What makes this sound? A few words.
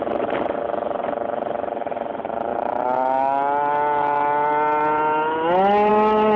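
scooter engine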